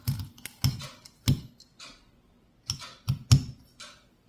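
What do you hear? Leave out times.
Irregular small metal clicks and taps as an Allen key turns screws out of a height gauge's scriber-holder assembly and the metal parts are handled and separated. A faint steady hum runs underneath.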